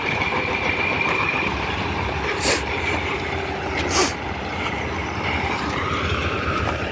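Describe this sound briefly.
Steady low engine rumble of heavy construction machinery.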